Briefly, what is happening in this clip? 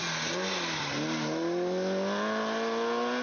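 A slalom race car's engine revving hard, its pitch climbing and falling again and again as it accelerates and backs off between cone gates.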